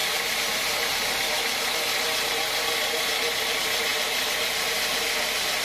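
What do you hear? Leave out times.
Band sawmill running steadily, its blade sawing through a large log, a continuous machine drone with a high steady tone.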